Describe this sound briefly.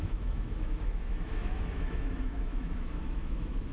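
Loud, steady low rumble with a rapidly fluttering level and no clear pitch or rhythm.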